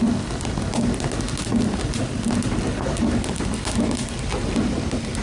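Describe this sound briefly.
Wine-bottle cork soaked in isopropyl alcohol, burning as a fire starter and crackling with irregular sharp ticks and pops.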